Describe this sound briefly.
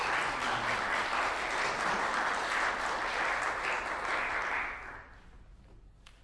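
Audience applauding.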